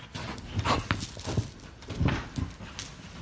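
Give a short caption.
A golden retriever romping on a fabric sofa: irregular soft thuds of its paws and body landing on the cushions, with its panting.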